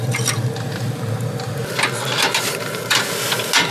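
Chinese diesel heater humming steadily inside the camper, with about five sharp clicks and knocks of things being handled in the second half.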